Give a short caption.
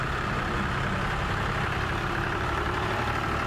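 Vintage McCormick tractor's diesel engine running steadily at low revs as the tractor rolls slowly forward.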